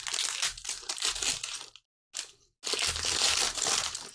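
Foil trading-card pack wrapper crinkling as gloved hands tear it open and pull the cards out, in two bouts with a short break between them.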